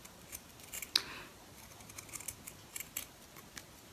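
Scissors snipping through red felt, cutting out an oval: faint, irregular clicks of the blades closing, with one sharper snip about a second in.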